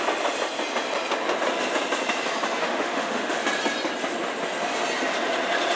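Loaded double-stack intermodal well cars rolling past close by: a loud, steady noise of steel wheels on the rails, with irregular clacks as the wheels cross rail joints.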